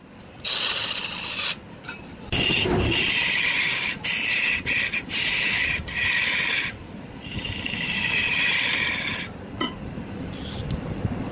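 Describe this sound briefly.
A turning chisel scraping into a large block of red hardwood spinning on a wood lathe, a rasping cut coming in repeated strokes with short pauses between them.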